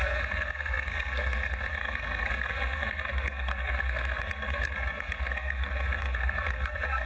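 Drag race car's engine running steadily as the car rolls slowly, heard from inside the cockpit, with a heavy low rumble throughout.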